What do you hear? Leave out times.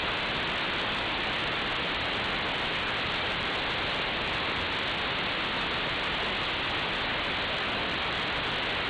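Steady, loud wind rush over the microphone of an action camera on a motorcycle at motorway speed: an even hiss throughout, with no engine note standing out.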